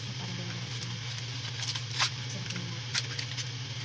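A small cardboard box being opened and handled: a few sharp clicks and rustles, the loudest about two seconds in, over a steady low hum.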